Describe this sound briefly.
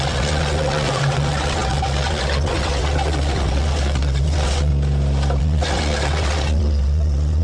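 L&T Case road roller's diesel engine running steadily, with glass bottles cracking and crunching under its steel drum.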